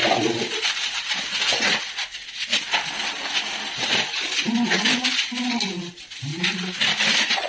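A dove cooing, a run of low, bending coos starting about four and a half seconds in. Before that there are light taps and scrapes as mosaic tile sheets are pressed into wet mortar on a countertop.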